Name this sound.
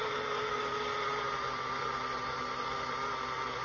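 blender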